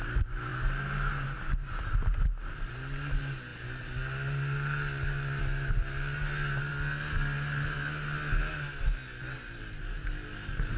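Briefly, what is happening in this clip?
Honda TRX90 mini quad's single-cylinder four-stroke engine racing, its pitch rising and falling with the throttle through the corners and holding steady on the straights, with frequent knocks and thuds from the rough track and wind buffeting the helmet camera.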